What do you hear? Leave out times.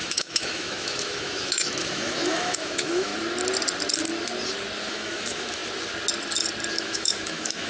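Light metallic clicks and clinks of a brush cutter's steel muffler and small parts being handled and fitted against the engine, over a steady background hum.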